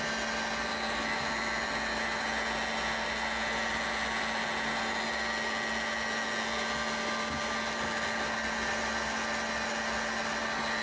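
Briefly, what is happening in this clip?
Electric heat gun blowing steadily while it heats an aluminium engine crankcase so a bearing can be fitted, with a steady hum and whine over the rush of air.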